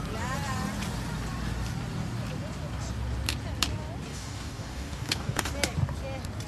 Parque Benito Juárez
Street food vendors
Siquichum, Guatemala, 1 July, 18:24